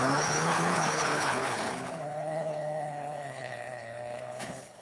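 Rally car engine at full throttle on a gravel slalom stage, pitch climbing hard, then dropping back and holding at high revs. About four seconds in, the engine note cuts off abruptly with a sharp knock.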